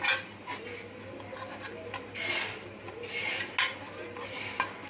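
Fingers rubbing ghee around the inside of an aluminium cake tin to grease it, soft swishing strokes with a few sharp clicks and taps as the tin is handled.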